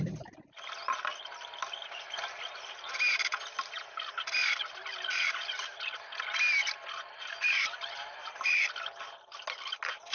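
A screw being turned by hand into the wooden cabinet panels, a short squeak with each turn about once a second, with small clicks and scrapes between.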